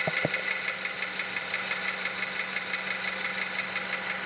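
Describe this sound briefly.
The 2006 Honda Element's 2.4-liter four-cylinder engine running with a fast, regular internal knock. The knock is heard loudest in the block and gets a lot louder with cylinder 2 shorted out, which points to a bottom-end problem.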